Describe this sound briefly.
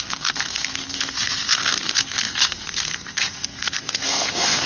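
Oyster shells being pried and knocked off rock: a busy run of sharp clicks, scrapes and crunches that comes in clusters with short pauses between.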